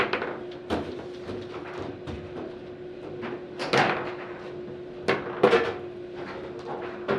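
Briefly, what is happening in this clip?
Table football in play: irregular sharp clacks and knocks as the ball is struck by the players' figures and the rods slide and bang, some knocks much louder than others. A steady hum runs underneath.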